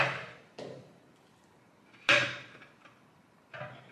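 Plastic parts of a Salter 3-tier food steamer being stacked: clear plastic steamer tiers and a mounting ring set down onto one another. Two sharp plastic knocks that fade quickly, the second about two seconds after the first, with a lighter click after the first and a couple of light clicks near the end.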